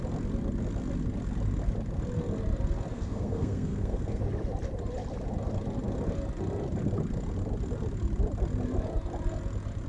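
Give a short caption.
Steady low rumble of wind buffeting an action camera's microphone on a sailing catamaran underway.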